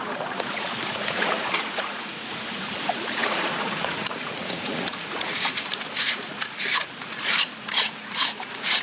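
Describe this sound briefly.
Small waves lapping on a pebbly lakeshore, with the clinks and scrapes of camp gear being handled.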